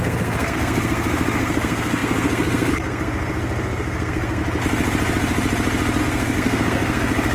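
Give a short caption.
The tractor engine that powers a hydraulic water-well drilling rig, running steadily.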